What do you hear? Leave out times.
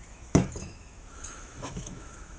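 Hands and small metal tools working on a hose and hose clamp.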